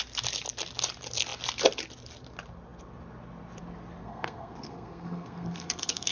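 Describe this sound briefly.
Foil hockey card packs being torn open and their wrappers crinkled, with cards handled and sorted between. Scattered small clicks.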